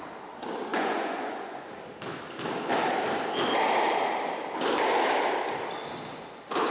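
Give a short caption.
Squash rally.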